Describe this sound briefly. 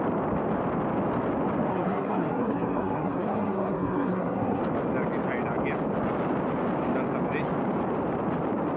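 Steady, loud wind rush on the microphone of a moving motorcycle, covering its engine and tyre sound.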